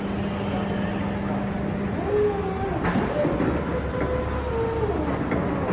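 Crown RR 5265S-45 reach truck's 36-volt electric hydraulic pump running as the mast and reach carriage are worked: a steady hum whose pitch steps up about two seconds in, with a few clunks around two and a half to three and a half seconds in.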